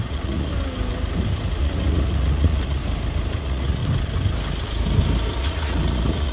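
A vehicle engine idling with a steady low rumble.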